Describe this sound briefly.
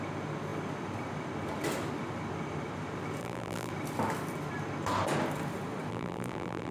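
Steady hum of commercial kitchen machinery, with five sharp knocks and clatters of kitchen items on a stainless-steel counter.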